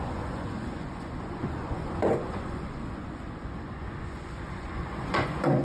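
Skateboard clacking against concrete during ollie attempts: one sharp clack about two seconds in, then two in quick succession near the end, the last ringing briefly.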